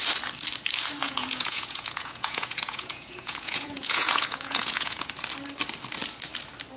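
Foil wrapper of an Upper Deck Artifacts hockey card pack being torn open and crinkled by hand: a dense, crackly rustle with a louder burst about halfway through, stopping shortly before the end as the cards come free.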